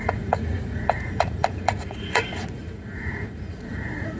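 Kitchen knife cutting through a stuffed bread sandwich and clicking against a plastic plate: about seven sharp clicks in the first two and a half seconds, the last one the loudest.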